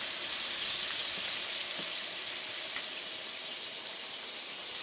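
Flour-dredged chicken wings and tenders deep-frying in a large pan of very hot oil: a steady, loud sizzle that eases slightly near the end.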